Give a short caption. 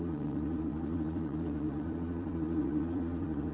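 Yamaha WaveRunner personal watercraft engine running steadily, an even drone that holds one pitch throughout.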